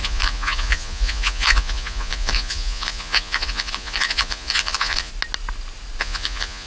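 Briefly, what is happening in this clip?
Wind buffeting the microphone of a body-worn camera as a steady low rumble, with scattered small clicks and rustles from the camera and clothing moving as the wearer walks about on grass.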